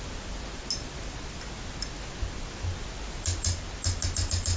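A mixing tool clicking against a small glass cup while stirring pigment: a quick run of about ten light clicks, several a second, starting about three and a half seconds in.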